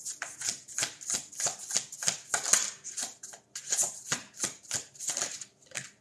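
A tarot deck being shuffled by hand, the cards slapping and riffling against each other in quick, uneven strokes that stop about five and a half seconds in.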